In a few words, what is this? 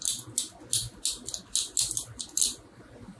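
hand tool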